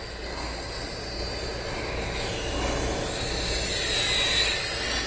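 Micro electric RC airplane's motor and propeller buzzing in flight, its high whine swelling about three and a half to four and a half seconds in and then easing off.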